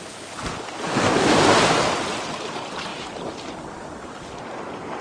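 Small surf waves breaking and washing up a sandy beach in shallow water, one wash swelling to a peak about one and a half seconds in, then easing off.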